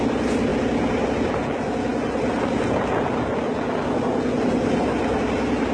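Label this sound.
ferry engine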